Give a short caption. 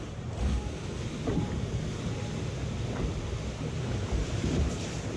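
Mack log flume boat on its ride: heavy wind buffeting the microphone during the run down.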